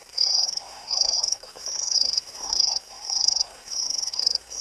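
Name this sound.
insect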